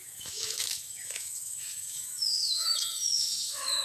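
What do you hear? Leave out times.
A bird calling over and over: short high chirps that step down in pitch, often in quick pairs.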